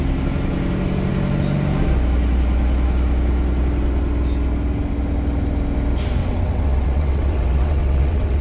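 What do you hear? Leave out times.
Alexander Dennis Enviro500 double-decker bus running, its diesel engine a steady low drone whose note shifts several times.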